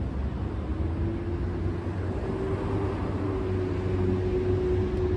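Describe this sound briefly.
City street traffic: cars and other motor vehicles passing, a steady low rumble.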